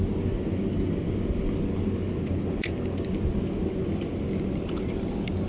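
Low, steady wind noise buffeting the microphone. A sharp click about two and a half seconds in and a few fainter ticks come from handling the spinning reel.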